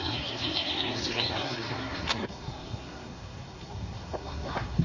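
Outdoor birdsong, many quick chirps and trills over a steady low hum; about two and a half seconds in the sound cuts abruptly to a quieter outdoor background with only a few faint chirps.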